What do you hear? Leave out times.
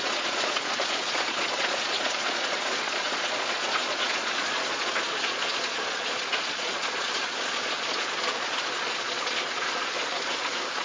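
Heavy rain falling steadily on the ground and surfaces.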